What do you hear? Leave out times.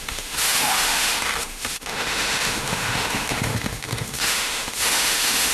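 Soapy sponge being squeezed by hand in a tub of suds.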